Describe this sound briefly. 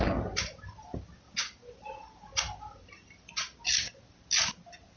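Scissors snipping the ends of woolen yarn to trim a tassel.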